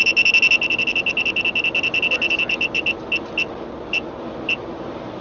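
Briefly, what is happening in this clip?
Uniden R7 radar detector's K-band alert beeping at the Redflex camera van's radar.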